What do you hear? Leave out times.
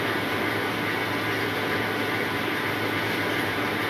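Rice seed cleaning machine running: a steady low hum with an even rushing noise that does not change.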